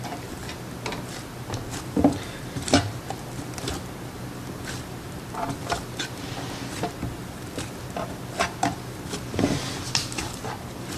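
Hands pressing and tucking bread dough down into a metal loaf pan: faint, irregular taps and clicks of fingers against the pan, with a couple of louder knocks about two to three seconds in.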